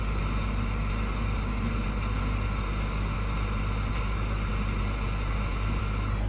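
Steady whirring of a small machine motor with a low hum, cutting off abruptly shortly before the end.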